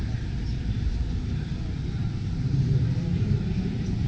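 Steady low rumble of background noise in a large exhibition hall, with no distinct events.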